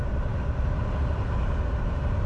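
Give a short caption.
Semi truck driving at a steady cruising speed: a constant loud low rumble of engine and road noise, with a steady whine held under it.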